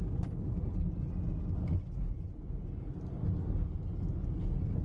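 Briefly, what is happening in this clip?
Car driving along, its engine and tyre noise heard from inside the cabin as a steady low rumble, with a few light clicks.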